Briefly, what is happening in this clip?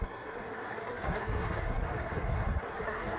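Office chair casters rolling fast over asphalt while the chair is towed behind a golf cart, mixed with wind noise.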